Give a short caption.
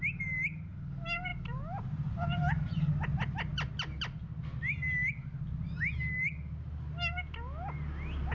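Alexandrine parakeet giving a run of short whistles, chirps and squawks, many sharply rising or falling in pitch.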